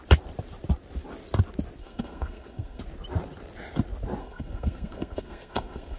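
A horse's hooves striking a dirt trail at a walk: uneven single knocks about once or twice a second, the first of them the loudest.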